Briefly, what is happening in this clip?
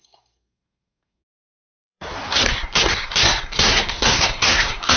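Shots from a wooden blowback rubber band pistol.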